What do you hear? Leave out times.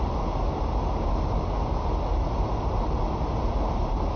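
Steady rushing of water pouring over a waterfall, a constant deep rush with no breaks.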